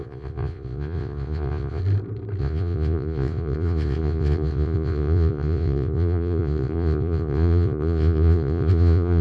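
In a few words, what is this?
bicycle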